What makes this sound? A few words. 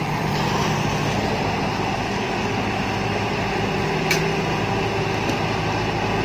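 bulldozer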